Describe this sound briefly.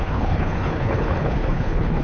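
Ford Bronco driving a rocky creek-side trail, its engine running at low speed.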